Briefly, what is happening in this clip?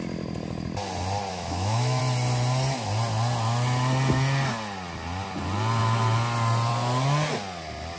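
Stihl MS 382 two-stroke chainsaw cutting at full throttle, its pitch wavering under load.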